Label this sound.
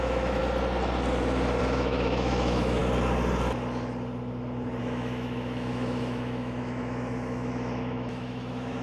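air compressor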